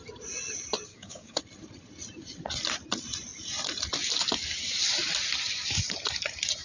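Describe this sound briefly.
Small river fish dropped one after another onto dry grass and mud.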